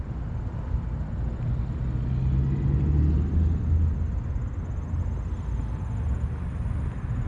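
Street traffic: a motor vehicle's engine running with a low rumble, strongest a few seconds in.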